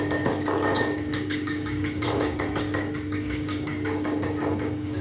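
Fork beating eggs and cooking cream in a bowl: quick, even clicks against the bowl at about six or seven a second, over a steady low hum.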